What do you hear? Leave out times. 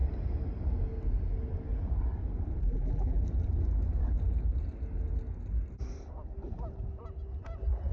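Wind rumbling on the microphone over a faint steady hum.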